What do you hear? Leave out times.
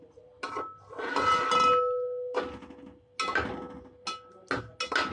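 Perforated steel skimmer knocking and scraping against a large aluminium pot while stirring sliced onions frying in ghee.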